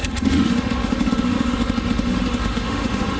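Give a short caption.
Dirt bike engine revving: a short burst of revs.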